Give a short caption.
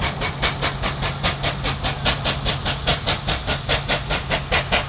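Steam locomotive 3801, a C38 class Pacific, working a train as it approaches.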